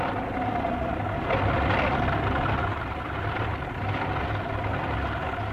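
Crawler bulldozer's engine running steadily with a low throb as the machine pushes sand, a little louder from about a second in.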